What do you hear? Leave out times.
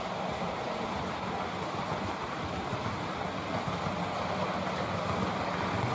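H0-scale model freight train carrying lorries on low-floor wagons, rolling past on model track.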